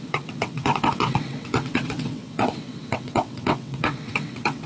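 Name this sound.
stylus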